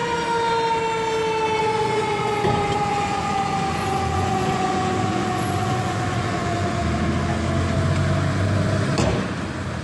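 Fire truck siren winding down, its single tone falling slowly and steadily in pitch, over the low rumble of the truck's engine. A sharp click about eight and a half seconds in.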